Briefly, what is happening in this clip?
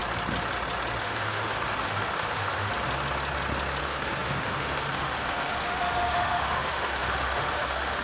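Nissan Navara D40's 3.0-litre V6 turbo-diesel engine idling steadily, heard up close in the open engine bay.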